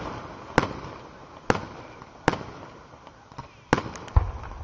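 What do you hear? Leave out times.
Aerial firework shells bursting: a rapid, irregular series of sharp bangs, each with an echoing tail.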